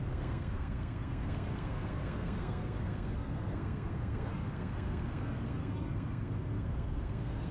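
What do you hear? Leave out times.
Steady city street traffic noise, a continuous low rumble of passing motor vehicles.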